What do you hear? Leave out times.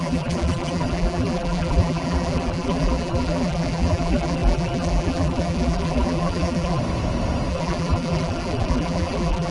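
Steady flight-deck noise of a Boeing 737-800 descending on approach: a constant rush of air and engine and air-conditioning hum that does not change.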